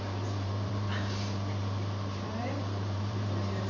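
A steady low hum with a fainter second tone above it, unchanging throughout, with faint voices murmuring over it.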